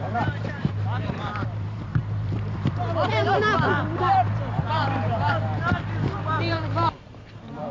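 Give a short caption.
Scattered shouts and calls from players and onlookers at an outdoor football match.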